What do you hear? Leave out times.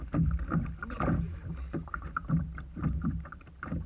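Choppy sea water slapping and splashing against the hull of a plastic fishing kayak in irregular strokes, over a low rumble.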